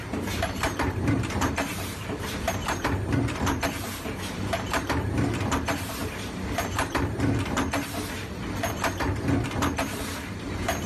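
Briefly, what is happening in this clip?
Stamping press running a multi-station deep drawing die that forms small seamless metal cups: a steady machine hum with a clatter of metal clicks and knocks at each press stroke, repeating in an even rhythm.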